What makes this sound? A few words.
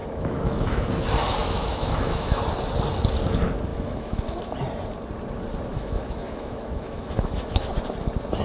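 frying pan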